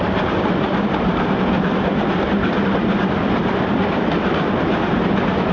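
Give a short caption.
LMS Stanier Mogul steam locomotive 42968 working hard through a railway tunnel, its exhaust and the carriage wheels on the rails making a loud, steady din that echoes off the tunnel walls.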